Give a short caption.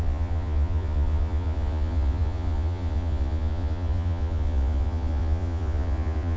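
Volkswagen Type 2 bus's air-cooled flat-four engine idling steadily with a constant low rumble.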